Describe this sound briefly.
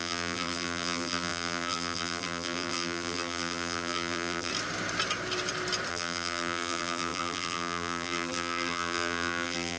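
Small machinery running.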